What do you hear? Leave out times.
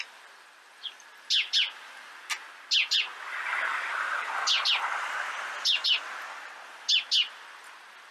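House sparrows chirping.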